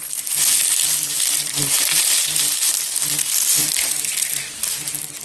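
Footsteps crunching and rustling through dry grass and forest litter at a steady walking pace, with crackling from stems and twigs underfoot.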